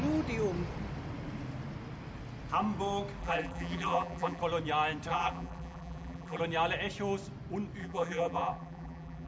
Echos unter der Weltkuppel 01 Präludium
Hamburg, Germany, 1 November